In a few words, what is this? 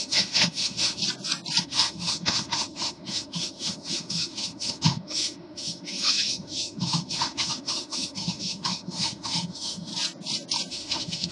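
brush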